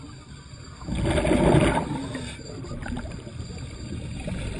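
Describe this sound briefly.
Scuba diver's regulator heard underwater.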